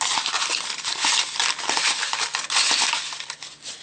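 Small folded kraft-paper envelopes rustling and crinkling as they are handled, a dense run of papery crackles that stops shortly before the end.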